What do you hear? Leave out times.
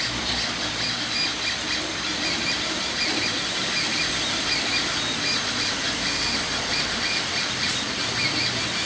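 Open-frame FDM 3D printer printing: its stepper motors whine and chirp in short, changing tones as the print head moves, over the steady whir of the cooling fans.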